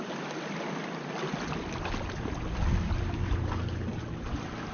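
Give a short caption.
Paddle blades dipping and splashing beside an inflatable kayak, with sea water sloshing against the hull.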